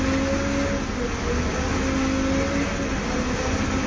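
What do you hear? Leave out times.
Crane's diesel engine running under load.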